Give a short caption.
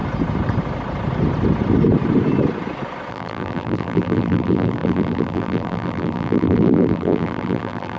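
Low, continuous rumbling noise that swells and fades in irregular gusts, like wind buffeting the microphone.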